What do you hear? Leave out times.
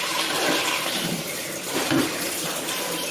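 Tap water pouring into an aluminium pot and splashing over a whole raw chicken being rinsed by hand.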